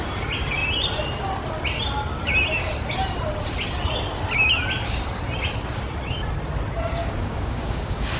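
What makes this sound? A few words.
bird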